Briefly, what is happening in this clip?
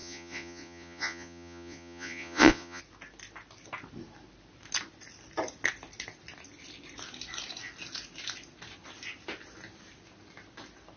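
Sphynx cat chewing a shrimp: soft, scattered wet clicks and crunches.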